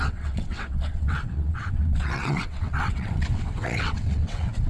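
A dog panting, about two quick breaths a second, over a steady low rumble.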